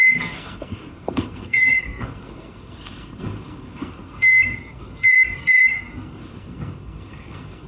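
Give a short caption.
Cookworks 800W microwave's keypad beeping, one short high beep for each button press while its clock is set.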